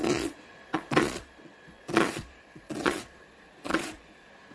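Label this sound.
knife chopping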